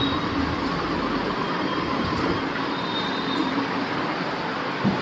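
Whiteboard eraser rubbing marker off a whiteboard: a steady scrubbing hiss, with brief high squeaks at the start and again about halfway through.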